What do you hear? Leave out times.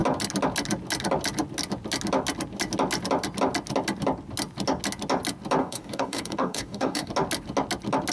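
Hand ratchet with a 14 mm socket clicking rapidly in quick, short back-and-forth swings on the rear stabilizer link's upper nut. The stubborn nut is slowly backing off.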